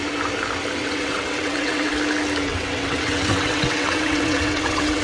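Electric hand mixer running steadily at one constant pitch, its beaters whisking a runny cottage-cheese and milk batter in a bowl.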